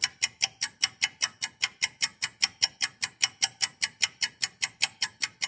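Mechanical watch ticking fast and evenly, about five ticks a second, the quick beat of a watch balance. The ticking stops abruptly near the end.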